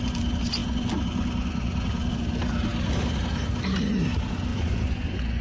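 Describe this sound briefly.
Small boat's outboard motor running steadily under way.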